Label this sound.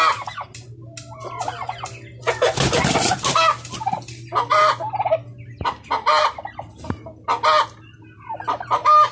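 rooster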